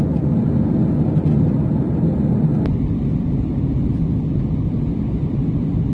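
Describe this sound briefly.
Airliner cabin noise in flight: a steady mix of jet engine and airflow noise heard from a window seat.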